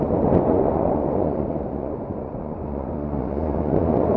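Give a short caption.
Heavy wind noise on the microphone of a moving motorcycle, with its engine revving in rising steps underneath as it accelerates through the gears.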